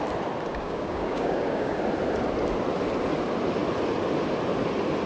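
Shallow river rapids rushing steadily over rocks, a constant rush of water that grows a little louder about half a second in.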